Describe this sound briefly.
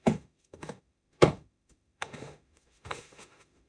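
Cardboard product boxes set down one after another on a wooden desk.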